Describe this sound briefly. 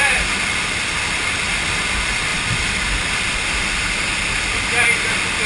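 Steady rush of a waterfall heard from a distance.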